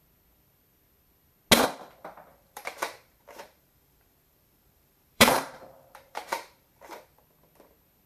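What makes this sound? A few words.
dart blaster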